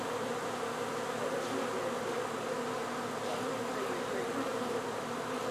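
Swarm of honeybees buzzing in a steady, even hum as they land at a hive entrance and run inside: the swarm moving into its new hive.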